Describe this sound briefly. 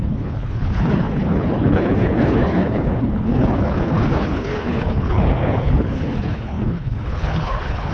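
Wind buffeting a GoPro's microphone as a rider slides at speed down a groomed ski run, with snow hissing underfoot.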